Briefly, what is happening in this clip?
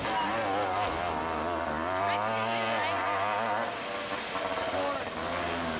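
Outlaw dirt kart engine at racing speed.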